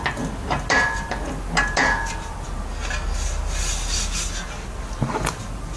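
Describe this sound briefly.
Sheet-metal quarter panel being worked through an English wheel.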